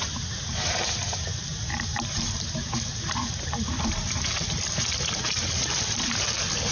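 Dry leaf litter rustling and crackling in scattered short clicks as monkeys shift and move on the ground, over a steady outdoor hiss. The sound cuts off abruptly near the end.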